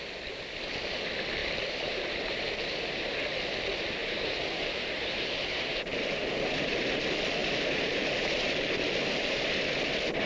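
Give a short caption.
Rushing water tumbling over rocks, a steady noisy rush that swells gradually.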